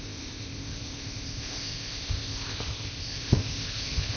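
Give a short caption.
Tomix Kintetsu 50000 Shimakaze N-scale model train running on its track: a faint, steady rolling noise from its wheels on the rails, with the motor itself very quiet.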